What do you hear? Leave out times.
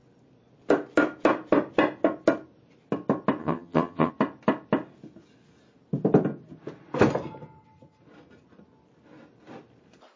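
Milwaukee Fuel cordless impact tool run in short bursts, hammering bolts loose from the cast-iron body of an Atlas horizontal milling machine during its disassembly.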